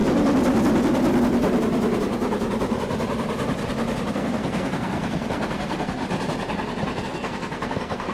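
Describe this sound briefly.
Harz narrow-gauge steam locomotive working past with its train of coaches.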